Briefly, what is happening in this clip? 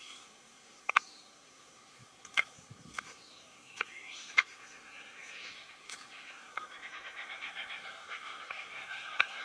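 A large knife chopping tomatoes and shallots on a wooden cutting board.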